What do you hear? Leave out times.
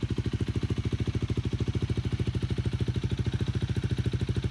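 Honda Rebel 250's single-cylinder engine idling steadily with a fast, even pulse through an aftermarket OverRacing SS megaphone muffler.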